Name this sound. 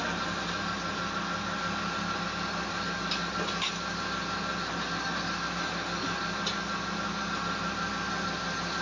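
boat engine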